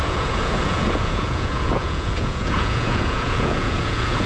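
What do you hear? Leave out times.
Motorcycle engine running steadily while riding along a highway, a low, even engine note under road noise.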